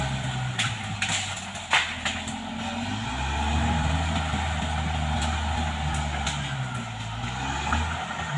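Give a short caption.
CAT D6R XL bulldozer's diesel engine working under load, its pitch dipping and picking up again several times, with scattered sharp knocks and cracks.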